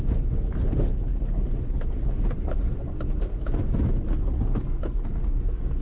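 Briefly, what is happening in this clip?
Inside the cab of a 2013 Suzuki Jimny, its 1328 cc inline-four engine runs steadily as it drives a rough, rutted dirt track. Scattered knocks and rattles come from the body and suspension over the bumps.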